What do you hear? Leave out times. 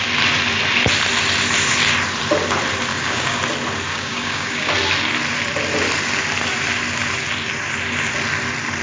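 Ginger-garlic paste sizzling steadily in hot oil in a nonstick kadhai, stirred with a wooden spatula.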